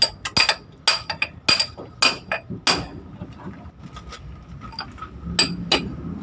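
Hammer blows on steel at a Hino truck's steering knuckle, working the kingpin: a run of sharp, ringing metal strikes about two a second for some three seconds, then after a pause three more near the end.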